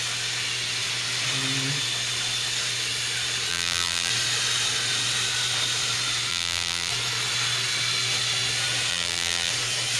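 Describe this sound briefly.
Many battery-powered Thomas & Friends toy trains running at once on plastic track.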